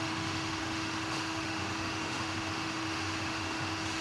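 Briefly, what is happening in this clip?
Steady mechanical hum of shop machinery.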